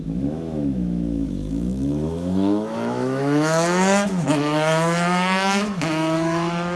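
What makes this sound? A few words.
motorcycle engine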